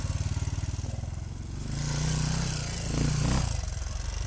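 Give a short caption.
Engine of a vintage Moto Guzzi trials motorcycle running under a rider's throttle.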